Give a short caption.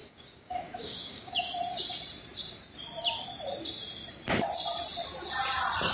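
Many small birds chirping busily, short calls overlapping one after another.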